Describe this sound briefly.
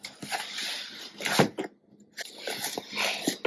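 Cardboard shipping box being handled and pulled open by hand: flaps rustling, scraping and tearing, with many small clicks and a couple of sharper knocks.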